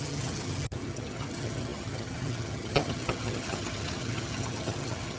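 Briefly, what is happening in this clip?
Potato-and-tapioca crackers deep-frying in hot oil: a steady sizzle with scattered small crackles and pops.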